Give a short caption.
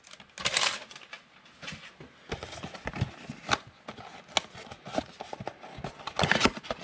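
A 2020 Panini Mosaic football card hanger box being opened by hand.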